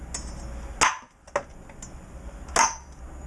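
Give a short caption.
Machete blade chopping into a coconut's fibrous husk.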